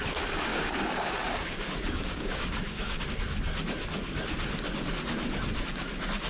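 Fishing reel being cranked steadily to retrieve a lure: a faint, fast, even ticking whir from the reel.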